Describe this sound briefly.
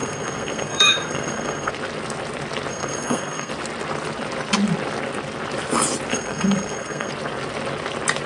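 Braised kimchi and pork simmering in a pan at the table, a steady soft bubbling hiss.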